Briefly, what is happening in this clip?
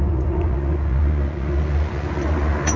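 Socket ratchet giving a quick run of clicks as it works the valve spring compressor on a Ford CVH cylinder head.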